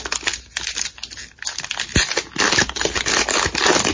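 Foil hockey card pack wrapper crinkling as it is torn open and the cards pulled out, with one sharp click about two seconds in; the crinkling is loudest near the end.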